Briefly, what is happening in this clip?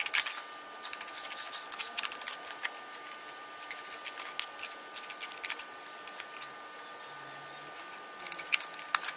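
Scissors snipping through a paint sample card: a long run of short, irregular snips.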